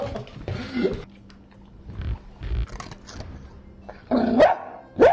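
Dachshund barking, with two loud rising barks in quick succession near the end.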